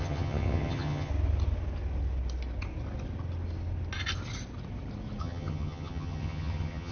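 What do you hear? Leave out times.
Close-miked chewing of a whole octopus, with a metal fork clinking and scraping in a metal noodle pot several times.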